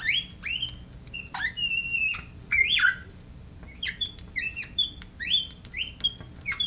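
Felt-tip marker squeaking on the glass of a lightboard while drawing: a quick run of short, high squeaks that slide up and down in pitch.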